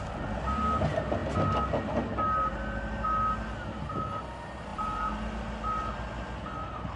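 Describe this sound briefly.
Caterpillar 950F wheel loader's diesel engine working as the loader pushes dirt.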